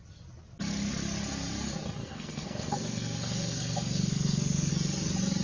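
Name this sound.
vehicle engine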